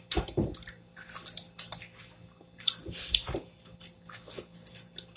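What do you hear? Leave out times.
Wet boiled peanut shells being cracked open by hand and the peanuts chewed and eaten from the shells, in irregular short crackles and clicks.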